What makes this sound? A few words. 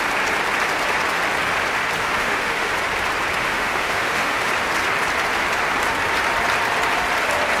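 audience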